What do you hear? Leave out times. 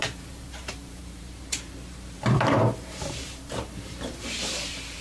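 Workbench handling sounds.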